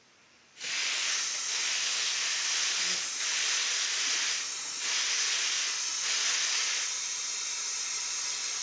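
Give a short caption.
Compressed-air suction tool hissing as it draws dirty carbon cleaner out of the engine's cylinders through the spark-plug holes.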